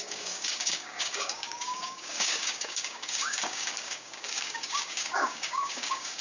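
Bullmastiff puppies whimpering: a rising whine about a second in, then several short, high squeaks. Around them are many small clicks and scuffles as the puppies move about the bedding and cardboard of the pen.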